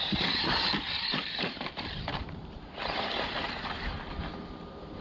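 Small electric RC truck being driven hard: its motor whines and rises in pitch while its tyres rattle over the ground, with a run of knocks, the sharpest about half a second in, as it takes hits, then a second burst of running about two and a half seconds in.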